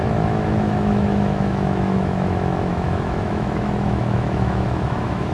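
Federal Signal Eclipse-8 DC-powered outdoor warning siren winding down after its full alert: its tone slowly falls in pitch and fades as the rotor coasts to a stop.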